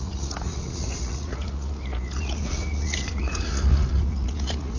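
A man chewing a mouthful of salad, with small clicks and scrapes of a fork against the plate.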